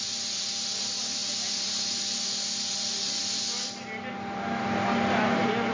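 Oxygen generator plant venting gas: a loud, steady hiss that cuts off abruptly about three and a half seconds in, over the plant's steady machine hum.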